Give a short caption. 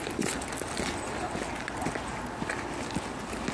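Footsteps of people walking on an asphalt road: soft, irregular steps throughout.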